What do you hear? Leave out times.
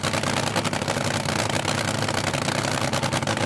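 Nitro-burning engine of the Psycho III AA/FA fuel altered dragster cackling at idle: a loud, steady, rapid crackle of exhaust pulses.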